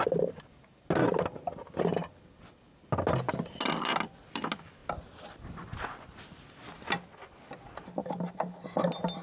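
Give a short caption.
Wooden camp kitchen organiser being set up by hand: wooden parts knock, scrape and rattle, and jars are set down on its shelves, in an irregular run of sharp knocks and taps with short scrapes.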